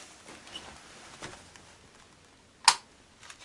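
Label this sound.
airlock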